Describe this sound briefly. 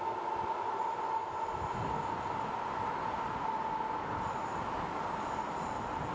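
Freight trains passing on electrified double track: container wagons roll by with a steady high wheel squeal.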